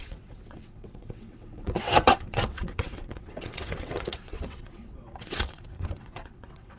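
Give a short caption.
Foil wrappers of trading-card packs crinkling and tearing as the packs are ripped open, in a series of irregular rustling bursts.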